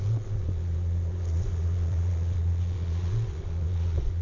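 Outboard motor of a small fishing boat running steadily under way, with a low hum and water rushing past the hull.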